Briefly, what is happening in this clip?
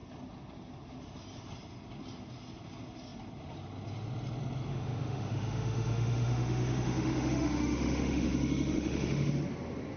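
Diesel shunting locomotive's engine running as it comes closer.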